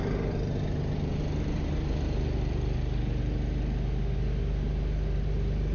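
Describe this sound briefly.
Small engine of a portable air compressor running steadily just after being started.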